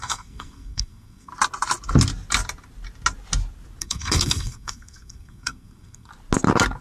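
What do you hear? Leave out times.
Hard plastic interior roof-light housing and its wiring connector clicking and rattling as they are handled, in irregular clusters of small clicks with pauses between them.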